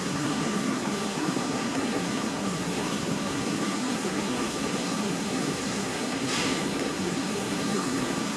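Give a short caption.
Steady, loud rushing noise of workshop machinery, air- or motor-driven.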